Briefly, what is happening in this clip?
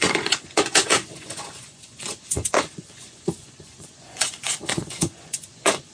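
Desk handling sounds as cash and a savings binder are worked: irregular taps and clicks.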